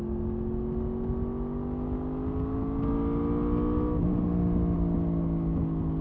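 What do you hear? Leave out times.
2007 Honda VFR800A Interceptor's V4 engine and exhaust under way, holding a steady note.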